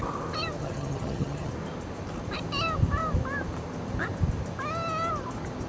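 Kitten mewing while a pit bull puppy wrestles it down: a few short cries, then one longer, drawn-out meow near the end.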